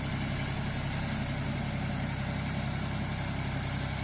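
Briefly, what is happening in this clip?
John Deere 5045D tractor's three-cylinder diesel engine running steadily under load, driving a Maschio puddling rotary tiller through a flooded paddy field.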